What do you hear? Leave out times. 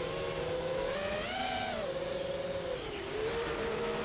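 FPV quadcopter's brushless motors and propellers whining, heard from the onboard GoPro, the pitch rising and falling again and again as the throttle changes.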